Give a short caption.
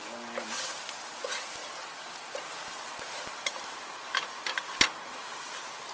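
Diced onions sizzling as they sauté in a stainless steel pot, with a wooden spoon stirring and scraping. The spoon knocks against the pot several times.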